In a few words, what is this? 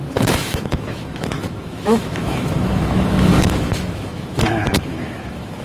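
snap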